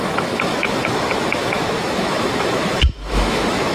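A moose-antler billet strikes a chert rock once, hard, about three seconds in, knocking off a test flake to check the stone's quality. Before the blow comes a run of about seven light clicks. The river's flowing water hisses steadily underneath.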